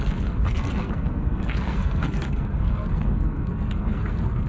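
Water sloshing and lightly splashing around a person's legs as he wades slowly through shallow estuary water, over a steady low rumble of wind on the microphone.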